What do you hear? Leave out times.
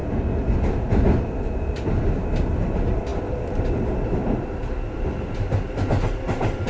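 Seibu 2000 series electric train running, heard from inside the car above the line breaker.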